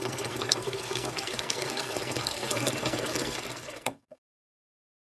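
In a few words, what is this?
water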